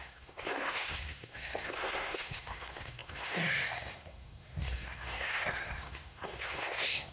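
Boots wading through shallow flowing water, a splash with each step, about one a second, over a steady trickle of moving water.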